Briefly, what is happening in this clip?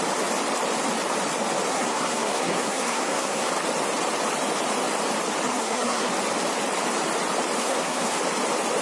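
Flowing water running in a steady, unbroken rush, with little deep rumble.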